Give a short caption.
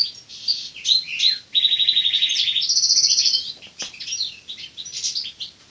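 European goldfinch singing: rapid high twittering throughout.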